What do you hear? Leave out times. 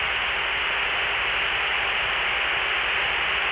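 Steady, even hiss of radio static on an aircraft radio channel between transmissions, with a faint steady hum underneath.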